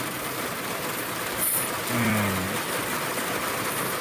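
Steady rain, an even hiss. A short hummed vocal sound, falling in pitch, comes a little past two seconds in.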